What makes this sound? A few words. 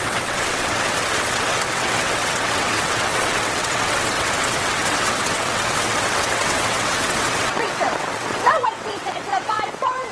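artificial rain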